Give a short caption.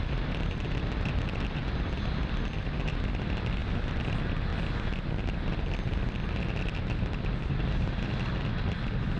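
Falcon 9 rocket's first stage, its nine Merlin engines at full thrust during ascent, heard as a steady low rumbling roar.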